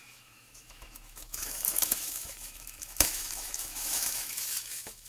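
Plastic shrink-wrap crinkling and tearing as it is pulled off a sealed hobby box of baseball cards, with one sharp snap about two and a half seconds in.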